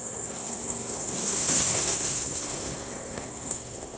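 Insects chirring steadily in a thin, high pitch. A soft hiss swells in the middle and fades again.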